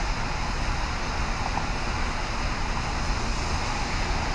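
Steady hiss of rain with wind noise on the microphone.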